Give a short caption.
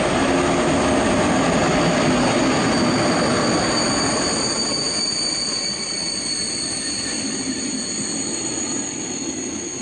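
SNCF double-deck TGV trainset running past close by along the platform track, its steel wheels giving a high, steady squeal over the rolling rumble.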